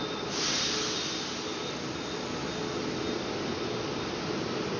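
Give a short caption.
KTM Komuter electric train standing at the platform with its doors open, its onboard machinery and air-conditioning running with a steady noise and a faint whine.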